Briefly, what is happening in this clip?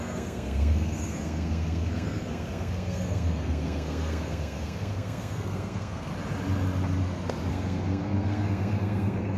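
City street traffic.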